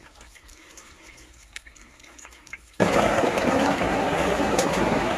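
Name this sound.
stream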